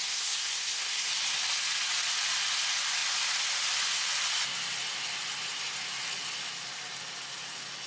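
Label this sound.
frying pan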